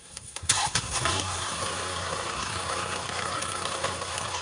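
A tractor engine comes in sharply about a second in, then runs steadily with a low, even hum.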